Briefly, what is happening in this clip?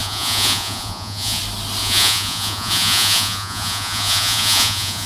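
Thin clear plastic wrapping crinkling and rustling in irregular bursts as it is pulled off a furry fursuit part, over a steady low hum.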